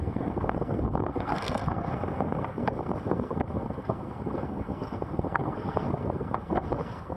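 Strong wind buffeting the microphone over the splashing of a sea kayak's paddle strokes and spray hitting the boat.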